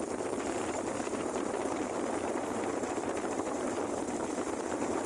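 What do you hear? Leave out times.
Motorcycle running on the move.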